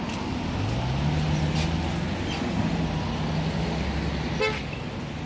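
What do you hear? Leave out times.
Cars passing on a busy multi-lane road.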